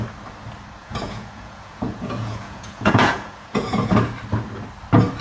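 A metal spoon scraping and clinking against a stainless steel pot as pork legs in thick soy sauce are stirred, in irregular knocks, the loudest about two and a half seconds in.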